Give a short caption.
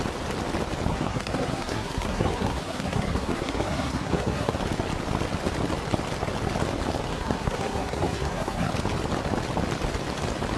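Steady rain falling on a tent: a dense, even patter of drops that holds the same level throughout.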